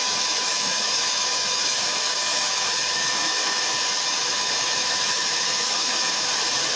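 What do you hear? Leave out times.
CNC router spindle running steadily as it carves a polystyrene foam block turned on a rotary axis: a continuous high whine with cutting hiss.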